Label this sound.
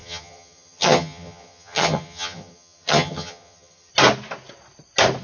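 bamboo knocking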